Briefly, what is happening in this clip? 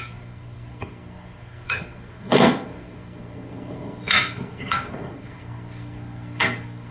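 Steel gear and differential parts clinking and knocking against each other as a ring gear is worked by hand onto a limited-slip differential.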